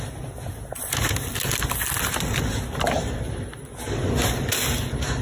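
A plastic pasta-side packet crinkling as it is handled, in two clusters of crackles, with a sharp knock about four and a half seconds in. A steady low rumble runs underneath.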